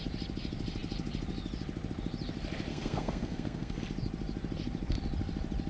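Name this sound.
bird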